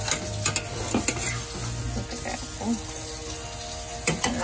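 Metal spoon stirring curried chunks in a stainless steel pan, clinking and scraping against the pan a few times in the first second and a half and twice near the end, over the low sizzle of the simmering sauce.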